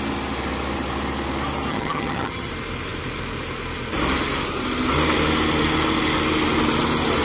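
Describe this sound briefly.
Diesel engines of a JCB backhoe loader and a Sonalika tractor running steadily.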